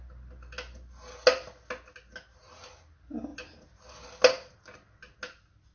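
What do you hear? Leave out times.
A scoring stylus pressed into the grooves of a plastic scoring board and drawn along them through thin patterned paper, one score line after another at half-inch steps.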